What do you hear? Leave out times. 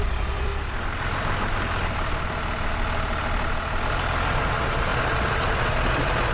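Vehicle engines running at low, steady revs, a deep hum that steps to a new pitch a few times, over a haze of trail and wind noise.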